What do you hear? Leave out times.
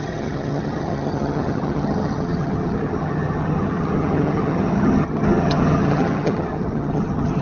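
Air-cooled flat-four engine of a classic VW Beetle, heard from inside the cabin while driving.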